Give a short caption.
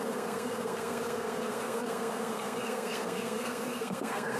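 Steady buzzing of a large mass of honey bees flying around open hives, stirred up as bees are shaken off frames into a new box during a colony split.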